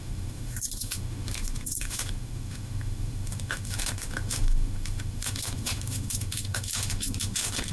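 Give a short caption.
Close-up handling of small parts from a disassembled iPod Mini: fingers picking at tape, rubber pieces and components, giving irregular sharp clicks and short rustles.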